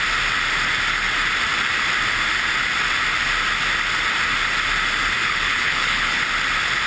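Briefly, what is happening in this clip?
Steady, even rushing hiss of airflow past a wing-mounted camera on a Pipistrel Virus Short Wing light aircraft in flight; no engine note stands out.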